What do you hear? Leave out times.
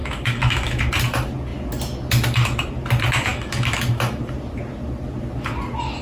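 Typing on a compact RGB-backlit mechanical keyboard.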